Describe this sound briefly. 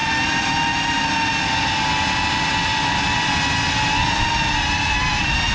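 GEPRC Cinelog 35 6S cinewhoop drone's motors and propellers whining at a nearly steady high pitch as it cruises.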